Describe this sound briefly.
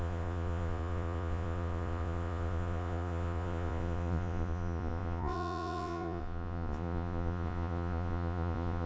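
Narrow-gauge steam locomotive running.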